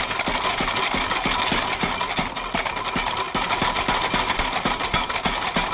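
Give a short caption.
Homemade mechanical power hammer pounding hot steel between its combo dies in fast, continuous blows.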